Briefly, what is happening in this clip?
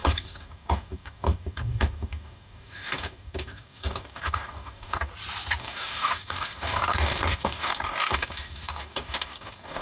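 Hands handling a cardboard product box on a wooden table: scattered taps, knocks and scrapes throughout.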